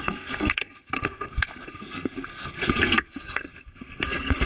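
Irregular knocks, clunks and scrapes in a small fishing boat as gear is handled, over wind and water noise.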